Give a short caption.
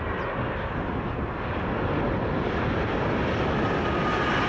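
Jet airliner's engines passing by.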